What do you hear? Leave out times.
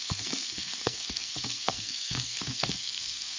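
Diced onions sizzling in hot oil in a stainless steel frying pan.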